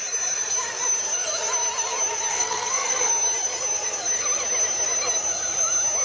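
Electric motor and gearbox of a 1:10 scale RC crawler whining at a steady high pitch under throttle as it drives through muddy water, with a wavering, grinding lower noise beneath.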